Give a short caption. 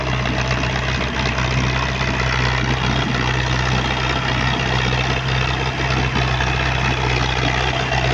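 Tractor diesel engine running steadily while hauling a heavily loaded trailer.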